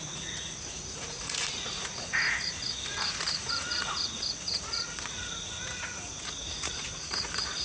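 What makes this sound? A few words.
crickets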